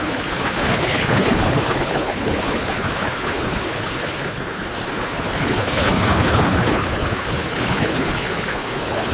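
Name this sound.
sea waves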